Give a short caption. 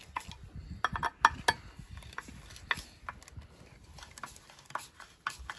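Hand screwdriver turning a small screw through a metal horseshoe into a wooden board: irregular small clicks and scrapes of the screwdriver tip in the screw head.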